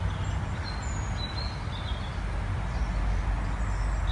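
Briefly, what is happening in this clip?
Garden ambience.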